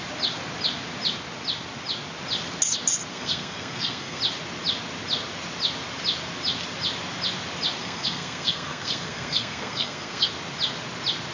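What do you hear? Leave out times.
Steady high chirping from a small animal.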